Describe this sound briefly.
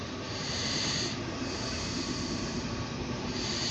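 CSX intermodal freight train of double-stack container cars rolling past, heard from inside a car: a steady rumble of wheels on rail with a hiss that swells and eases several times.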